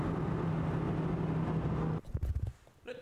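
Car engine droning steadily with road noise, heard from inside the cabin while driving; it cuts off abruptly about two seconds in, followed by a couple of low thumps. A man starts speaking near the end.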